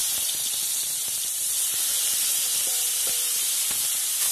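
Diced raw mango frying in hot oil with panch phoron in a metal kadai, sizzling loudly and steadily. Two light clinks of the metal spatula on the pan come about three seconds in.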